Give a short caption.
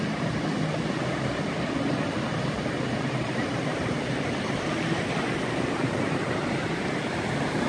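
Ocean surf washing steadily onto a beach, with wind on the microphone.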